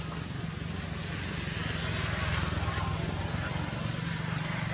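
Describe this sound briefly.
Steady outdoor background noise.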